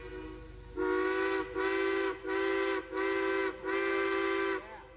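Steam locomotive whistle on a Durango & Silverton train: a short toot at the start, then five blasts in quick succession about a second later, the last one longest, each sounding several notes at once like a chime whistle.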